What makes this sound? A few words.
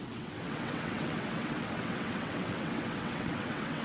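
river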